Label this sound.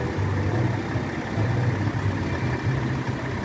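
engine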